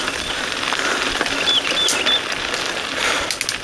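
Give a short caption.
Mountain bike ridden over a rocky dirt singletrack: tyres rolling on loose dirt and stones with the bike rattling and knocking over the bumps.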